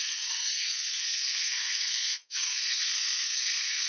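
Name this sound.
air nozzle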